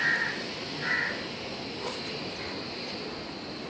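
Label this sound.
bird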